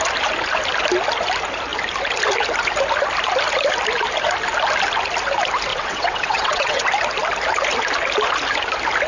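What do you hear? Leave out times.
Small waterfall spilling from a spout into a koi pond: a steady trickle and splash of falling water.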